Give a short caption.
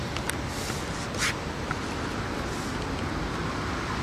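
Steady hum of city traffic.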